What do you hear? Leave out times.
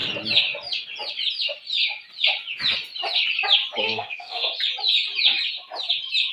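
A flock of young chickens (pullets) peeping continuously in short, high, falling chirps.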